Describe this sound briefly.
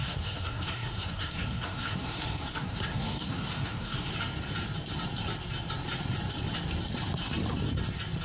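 Garden hose spray nozzle hissing as water is sprayed onto freshly planted ground.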